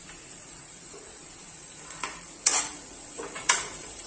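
Steel spoon stirring boiled potato cubes in a non-stick kadhai: quiet for the first two seconds, then about four knocks and scrapes of the spoon against the pan, two of them sharp.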